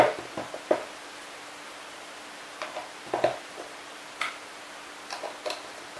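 Small plastic fountain nozzle parts being twisted and pressed together by hand: about a dozen light, irregular clicks and taps, the loudest about half a second in.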